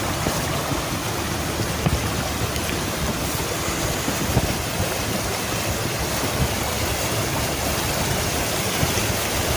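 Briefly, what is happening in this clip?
A storm-swollen creek running fast over rocks with a steady rush of water.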